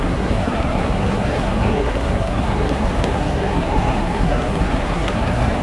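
Steady low rumbling background noise, with a couple of faint clicks near the end.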